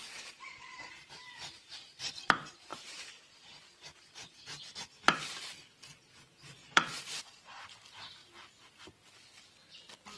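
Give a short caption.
Large kitchen knife peeling the spiny skin off a young gac fruit on a wooden chopping block: slicing and scraping.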